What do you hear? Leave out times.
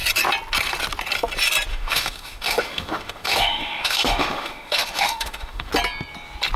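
Metal garden rake dragged through stony soil in repeated, irregular strokes, its tines scraping and clinking against stones and grit.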